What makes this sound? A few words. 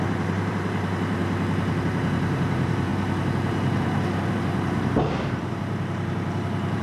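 tractor engine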